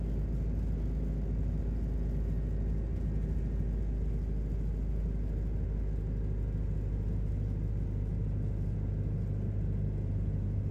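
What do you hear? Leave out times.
MAZ-226 bus's engine and road noise heard from inside the passenger cabin while riding, a steady low drone.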